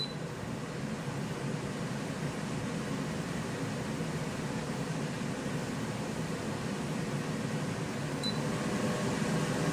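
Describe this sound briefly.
Silverline Comet island range hood's extractor fan running: a steady rush of air with a faint motor hum.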